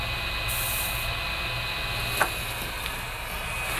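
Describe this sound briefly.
Steady whir of workbench soldering equipment with a thin high whine.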